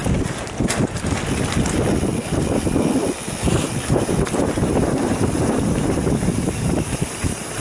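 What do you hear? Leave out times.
Mountain bike ridden on a dirt singletrack: tyres rolling over dirt and the bike rattling over bumps, with wind noise on the microphone.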